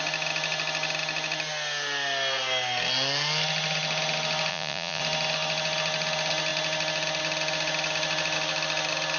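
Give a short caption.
Two-stroke Husqvarna cut-off saw running low.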